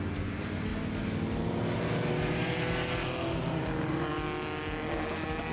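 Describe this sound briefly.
Race car engines revving hard as cars accelerate away from a hill climb start line, one after another. Each run's pitch climbs and drops back with the upshifts.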